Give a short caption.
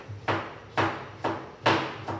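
Kitchen knife slicing a cucumber on a cutting board.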